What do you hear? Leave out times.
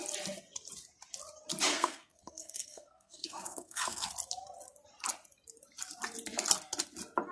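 An oiled hand rubbing and patting a ball of pizza dough in a glass bowl, coating its top with oil before it is left to rise. The strokes are faint and come irregularly, with short pauses between.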